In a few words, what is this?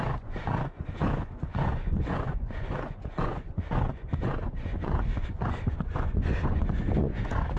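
horse hooves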